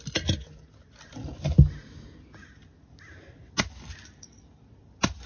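Rubber mallet striking a Lenoxx Sound CDR-190 plastic CD player/radio boombox several times: sharp cracks and one heavy thud about one and a half seconds in, with loose plastic pieces rattling.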